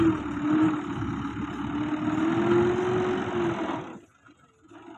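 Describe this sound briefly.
Fiat 640 tractor's diesel engine working under load while the front blade pushes soil, with a steady whine that dips and recovers in pitch.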